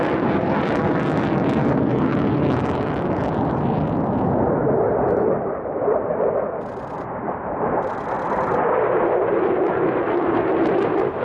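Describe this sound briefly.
Fighter jet engines, an F-22A Raptor among them, roaring through low passes, the noise sweeping up and down as the jets go by.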